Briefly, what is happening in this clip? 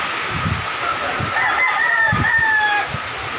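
Steady rush of typhoon wind and rain, with low gusts buffeting the microphone.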